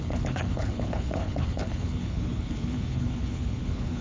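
A pen writing a word on paper: a quick run of short scratching strokes through the first two seconds, then stopping, leaving a steady low room hum.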